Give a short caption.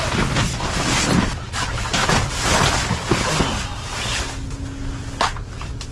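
Rustling of tent fabric and clothing with scattered clicks and knocks as camping gear is handled and moved about.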